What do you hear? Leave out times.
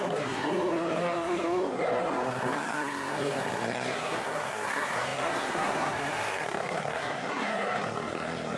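Several off-road dirt bike engines revving up and down together, rising and falling in pitch as the bikes ride through a shallow creek, with water splashing under the wheels.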